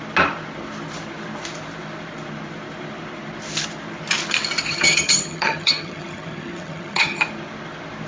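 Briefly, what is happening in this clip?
Hand plane shaving the edge of a wooden board in runs of quick strokes with short pauses between runs.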